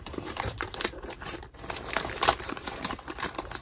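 Scissors snipping through a plastic mailer bag while the plastic crinkles in the hands, an irregular run of snips and rustles, the sharpest about two and a half seconds in.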